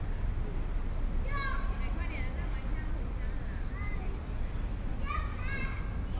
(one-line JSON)
{"title": "Shuangcheng St., Taipei City - Kids in the park", "date": "2014-02-10 15:18:00", "description": "Kids in the park, Discharge (Gas barrel), Clammy cloudy, Binaural recordings, Zoom H4n+ Soundman OKM II", "latitude": "25.06", "longitude": "121.52", "timezone": "Asia/Taipei"}